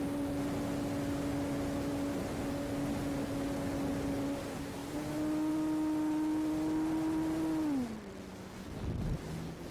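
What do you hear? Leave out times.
Electric motor and propeller of a 64-inch Extreme Flight MXS aerobatic RC plane, heard from a camera on board with heavy wind noise on the microphone.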